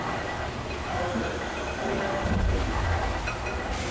Sound effects > Other mechanisms, engines, machines
The sounds of a working steam-powered Victorian beam engine, recorded during one of its open-to-the-public steaming days. Rhythmic thumping and pumping, whirring and hissing. Background chatter from visitors also audible. Recorded with a hand-held Zoom H5, using its standard X/Y microphone capsule.